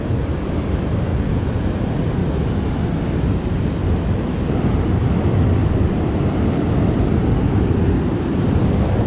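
Steady rush of fast-flowing whitewater from a mountain creek, an even hiss that does not let up.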